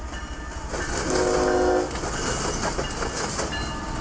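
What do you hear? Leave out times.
CSX freight train with diesel locomotives passing, a low steady rumble with wheels clicking over the rails.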